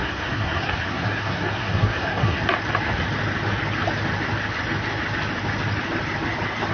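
An engine running steadily, with one sharp click about two and a half seconds in.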